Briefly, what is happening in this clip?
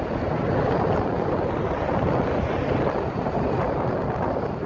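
Steady wind rushing over a camera microphone held out of a moving car's window, mixed with the car's road noise.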